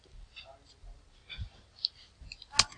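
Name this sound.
mouse click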